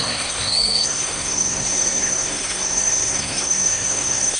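Delta 12-inch portable thickness planer running with a high-pitched motor whine as a white oak board is fed through; the pitch dips briefly twice, about half a second and three and a half seconds in, and shifts near the end.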